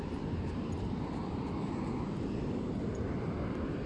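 Wind buffeting the phone's microphone: a steady low rumble with a rapid, uneven flutter.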